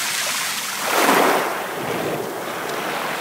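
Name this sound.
waves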